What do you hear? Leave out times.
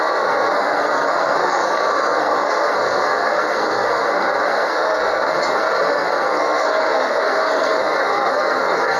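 Steady hum of a stationary JR West 213-series electric train's onboard equipment heard inside the car, with a few faint ticks now and then.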